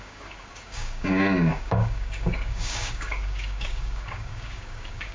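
A person tasting whisky: a short voiced 'mmm' falling in pitch, then a sharp knock about two seconds in, and a breathy exhale. Small mouth and lip clicks follow as the dram is savoured.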